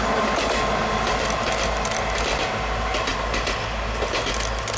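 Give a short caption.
A railway crossing warning bell ringing in steady, even pulses.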